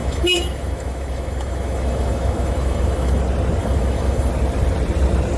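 A single short vehicle horn toot a little under half a second in, over a steady low rumble of road traffic.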